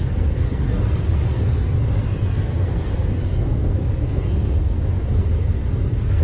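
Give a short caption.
Norfolk Southern double-stack intermodal freight train rolling past at close range: a steady, deep rumble of steel wheels on rail and of the well cars going by.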